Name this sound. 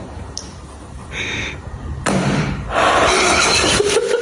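mousetrap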